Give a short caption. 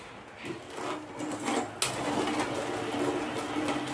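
Metal ladle stirring sugar and water in a pan to make sugar syrup, scraping steadily against the pan's bottom.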